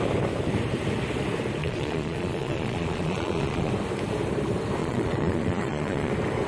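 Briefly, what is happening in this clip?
Water rushing past the bow of a motoring sailboat, with wind buffeting the phone's microphone.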